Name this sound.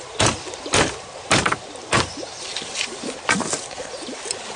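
knocking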